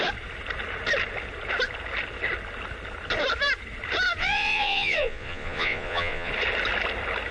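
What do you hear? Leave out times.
Electroacoustic water soundscape.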